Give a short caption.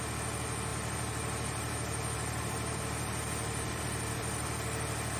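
Hydraulic scrap-car baler at work: its hydraulic power unit hums steadily under load while the press lid folds down and crushes a car body.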